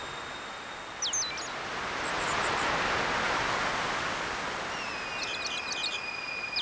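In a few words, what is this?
ocean waves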